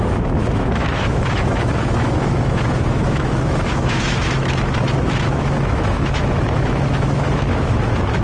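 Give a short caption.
Wind buffeting the camera microphone on a moving Royal Enfield Classic 350 motorcycle, loud and continuous. Under it runs the steady low note of the bike's single-cylinder engine at an even cruising speed.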